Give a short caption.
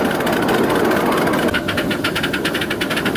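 5-inch gauge live steam locomotive running along a miniature railway track, heard close up from on board as a steady, noisy running sound from the engine and wheels on the rails.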